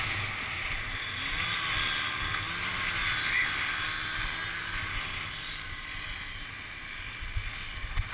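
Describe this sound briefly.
Wind buffeting the microphone of an action camera on a fast downhill mountain-bike descent, with mountain-bike tyres running over the dirt and gravel track and scattered sharp knocks and rattles from the bike hitting bumps.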